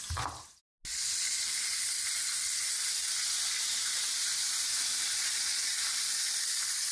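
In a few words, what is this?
frying food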